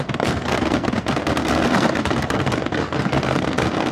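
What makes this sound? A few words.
fireworks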